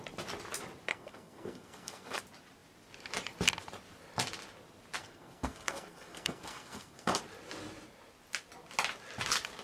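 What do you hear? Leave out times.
Irregular footsteps crunching and crackling over a debris-strewn floor.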